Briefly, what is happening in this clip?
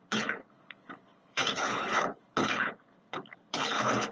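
Spatula stirring thick chicken gravy in a metal kadai, scraping against the pan in about five short strokes, mixing in the salt just added.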